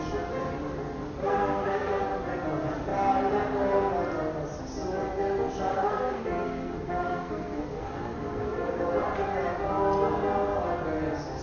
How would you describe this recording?
In a few days before the jewish new year some people are singing some songs after a short speech, obviously an open window, while cars are parking, motorcycles are driving down the street...